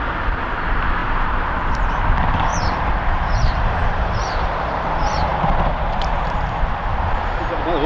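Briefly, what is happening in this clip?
Outdoor wind noise rumbling on the microphone.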